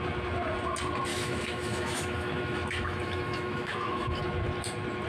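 Eating sounds from people eating rice and pork chop with their hands: sharp wet mouth clicks and smacks about once a second while chewing, over a steady rushing background noise with a faint hum.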